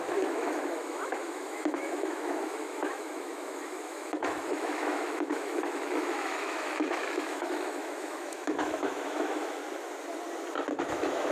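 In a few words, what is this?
fireworks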